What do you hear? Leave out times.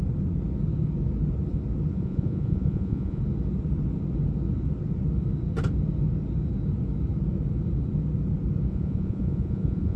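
Steady low cabin rumble inside a taxiing Airbus A319, its engines at taxi power.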